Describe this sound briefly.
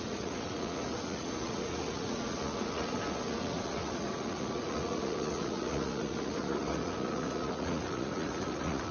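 Shinohara 75 five-colour sheetfed offset printing press running: a steady, loud mechanical rush with a few held tones through it.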